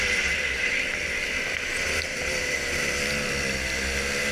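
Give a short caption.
Rotax Junior Max 125cc two-stroke kart engine at race pace, its revs climbing along the straights and falling away into the corners several times over, with a steady high whine running under it.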